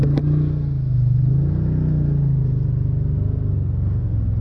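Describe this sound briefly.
Can-Am Maverick X3's turbocharged three-cylinder engine heard from the cockpit while driving a dirt trail, its pitch rising and falling over and over as the throttle is worked.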